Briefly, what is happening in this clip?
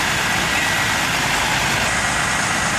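Heavy rotator tow truck's diesel engine running steadily.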